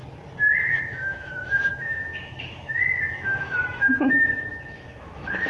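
A person whistling a tune: short phrases of held notes that step up and down in pitch. One short clunk sounds a little past three and a half seconds in.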